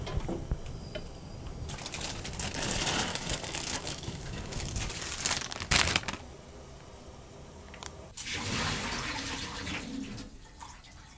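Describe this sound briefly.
Bean sprouts blanching in a small pot of boiling water, the water bubbling.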